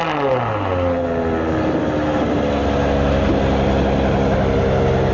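Ferrari 599 GTO's V12 engine, its revs falling away from a blip and settling into a steady idle about a second in.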